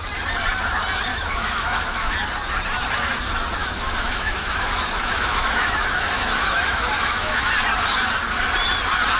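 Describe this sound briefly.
A large flock of birds calling continuously in a dense, overlapping chorus.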